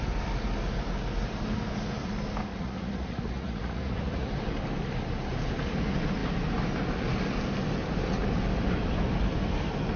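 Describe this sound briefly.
Steady engine and road noise of a moving car, heard from inside the cabin.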